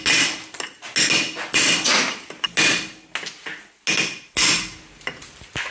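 Hammer striking a steel chisel held against a granite blank: about eight sharp blows at uneven intervals, each with a brief metallic ring. The chisel is cutting away stone at an off-center drilled center hole to correct it.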